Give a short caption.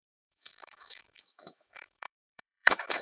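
Long green leafy fronds rustling and crackling as they are handled, in irregular bursts with a few sharp snaps.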